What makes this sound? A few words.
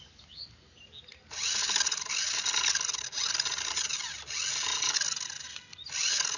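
RC toy car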